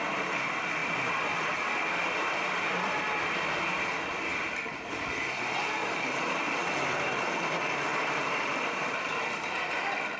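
Filament-spool wheels of a wooden go-kart rolling fast over a concrete floor, making a loud, steady rolling rumble. It dips briefly about halfway through and stops suddenly at the end as the cart halts.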